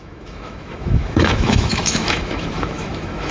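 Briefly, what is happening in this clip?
Handling noise from belongings being grabbed in a hurry.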